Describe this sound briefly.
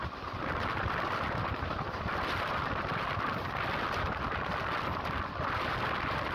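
Rushing wind on the microphone and the steady rumble and rattle of a passenger coach's wheels on the track while the train runs at speed.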